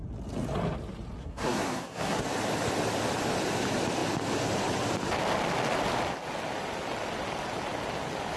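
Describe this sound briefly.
Heavy rain and the rushing splash of cars and a pickup truck ploughing through deep floodwater on a road. The dense noise starts and stops abruptly several times.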